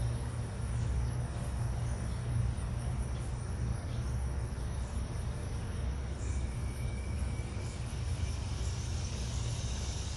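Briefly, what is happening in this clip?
Insects calling steadily in a high, finely pulsed trill.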